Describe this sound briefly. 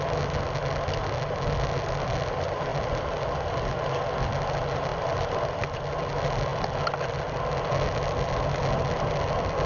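Steady wind and road noise on a bike-mounted action camera's microphone while riding a road bicycle, a constant rush with a low rumble underneath.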